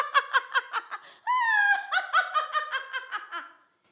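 A woman's exaggerated, high-pitched witch cackle: quick "ha-ha-ha" bursts, a drawn-out falling shriek about one and a half seconds in, then more cackling that trails off shortly before the end.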